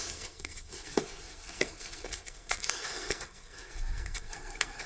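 Insulated screwdriver tightening the terminal screws of a plastic 13 A socket outlet: scattered small clicks and creaks of the driver turning in the screw heads and the plastic faceplate being handled, with a low bump about four seconds in as the driver is pressed down hard.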